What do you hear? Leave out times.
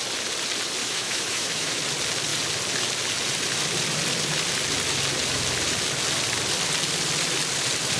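Ground-level fountain, many small water jets spraying up from the paving and splashing back onto the wet stones: a steady, loud hiss.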